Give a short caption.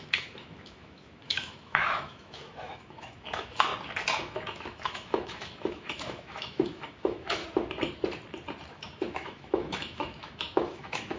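Close-up eating sounds: chewing and biting into raw chili peppers and balado eggs with rice, many small crunches and wet mouth clicks.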